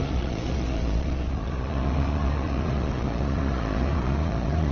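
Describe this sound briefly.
Steady low engine rumble heard from inside a moving vehicle, with voices in the background.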